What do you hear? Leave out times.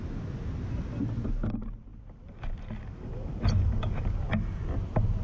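Wind buffeting the microphone of a camera mounted on a hang glider's frame.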